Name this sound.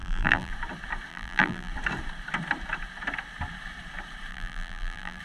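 knocking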